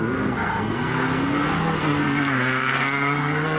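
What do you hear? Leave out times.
Hatchback rally cars driven flat out on a tarmac sprint stage, one after another. The engines rev hard, drop at each gear change or lift for a corner, and climb again, with the note repeatedly sweeping up and down.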